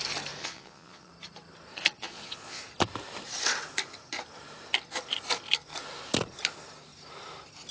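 Handling of a piece of sheet-metal drip edge and tin snips: scattered light clicks and ticks, with a quick run of ticks and then a heavier knock about six seconds in.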